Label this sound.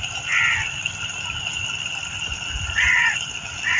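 bird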